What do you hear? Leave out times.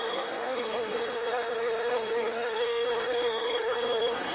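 Corded upright vacuum cleaner running on carpet: a steady motor sound holding one pitch, swelling slightly in level as it is pushed back and forth.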